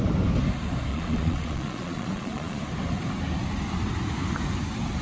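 Steady rush of two waterfalls plunging into a rock pool, a constant even roar of falling water.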